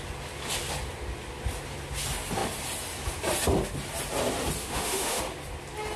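Foam packing blocks being handled and pulled at the top of a large cardboard TV box, scraping and rustling against the cardboard, with one sharp knock about three and a half seconds in.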